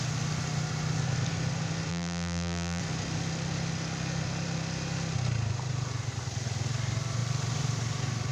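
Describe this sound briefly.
Motorcycle engine running as the bike rides through shallow floodwater.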